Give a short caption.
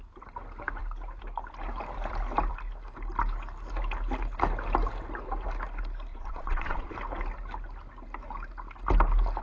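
Kayak paddling on calm water: paddle blades splash and drip at irregular intervals, and water washes and gurgles along the kayak's hull. A low steady rumble runs underneath.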